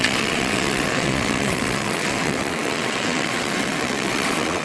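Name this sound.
aircraft engine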